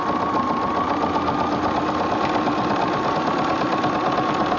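Electric sewing machine starting up and stitching at a steady speed: an even motor whine with a rapid run of needle strokes.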